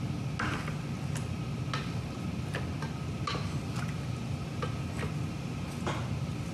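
Wooden chopsticks clicking against a stainless steel bowl while stirring raw pork ribs in their marinade: light, irregular clicks a little under one a second, the sharpest about half a second in.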